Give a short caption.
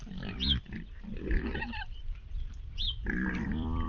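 A group of piglets squealing.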